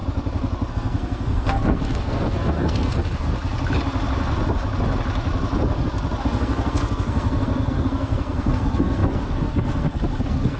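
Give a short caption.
Kawasaki KLR 650's single-cylinder engine running steadily on the trail, heard with heavy wind rumble on the microphone and a few scattered knocks.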